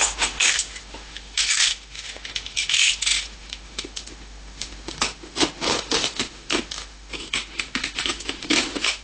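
Snap-off utility knife cutting the packing tape on a cardboard box: a few short scraping strokes, then many small sharp clicks and taps.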